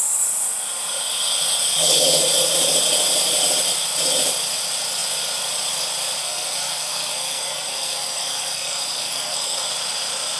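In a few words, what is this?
vacuum pump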